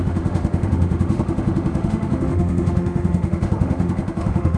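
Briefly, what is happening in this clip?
Small fishing boat's engine running steadily while the boat trolls under way.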